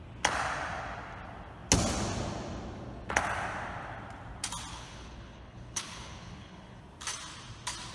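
Ceremonial honour guard's rifle drill: seven sharp clacks, each ringing on in a long echo through the stone hall, spaced a little over a second apart with the last two closer together; the second is the loudest.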